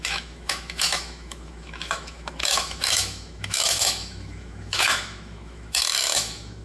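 Plastic clicks and short sliding rasps as the grow light's notched plastic pole is slid in and out through its height settings. There are about a dozen separate clicks, with one longer scraping slide about five and a half seconds in.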